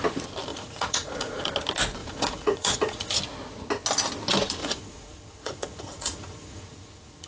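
Irregular plastic clicks and clacks as keycaps and key springs are pulled off a Commodore Amiga 1200 keyboard.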